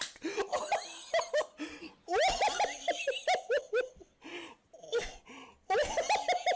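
A person laughing heartily in several bouts of quick, repeated ha-ha's.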